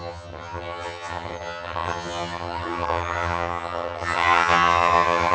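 A basketball dribbled on a hardwood gym floor, with sneakers squeaking and players and spectators calling out, the voices growing louder near the end.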